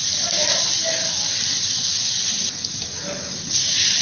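Batter-coated bread frying in butter in a flat pan, a steady sizzle. About three and a half seconds in the sizzle grows louder as a second dipped slice is laid into the hot pan.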